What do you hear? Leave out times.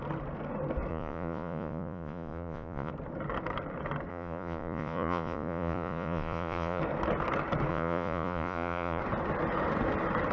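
O gauge three-rail model train running, heard from on board: a steady rolling rumble and clatter of wheels on track, with frequent sharp clicks.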